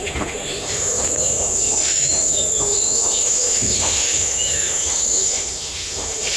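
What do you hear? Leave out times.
Outdoor ambience.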